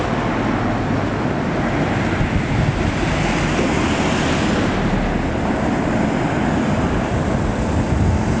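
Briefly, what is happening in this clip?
Road traffic on a city street: cars passing one after another, several swelling and fading over a steady noise. There is wind noise on the microphone.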